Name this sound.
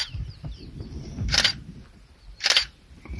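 camera shutter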